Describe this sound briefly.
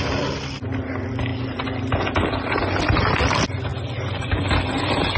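Electric mountain bikes riding past on a dirt forest trail.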